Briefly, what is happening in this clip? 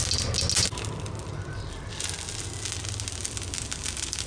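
Plastic spatula scraping and tapping against a non-stick frying pan and a ceramic plate as protein pancakes are lifted and turned, over a light sizzle of batter frying in oil.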